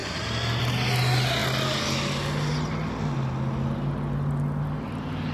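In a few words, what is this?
RC truck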